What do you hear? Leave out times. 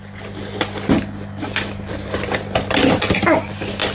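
Kit boxes and bottles being put into a cardboard box and set down on a tabletop: about a dozen irregular knocks and thunks, with a steady low hum underneath.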